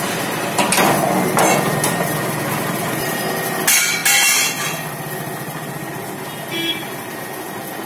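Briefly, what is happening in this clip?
Power press running with a steady motor hum, broken by irregular metal clanks and thuds as it presses 25×25 square pipe into a bend.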